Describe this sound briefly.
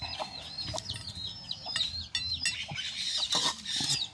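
Birds chirping steadily.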